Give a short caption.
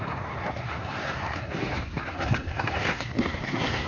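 Hands splashing and squelching through shallow muddy water and mud, groping for fish, with irregular small splashes.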